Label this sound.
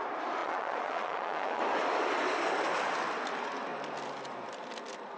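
bus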